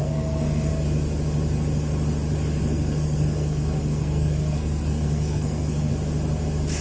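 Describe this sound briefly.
A steady, low machine hum.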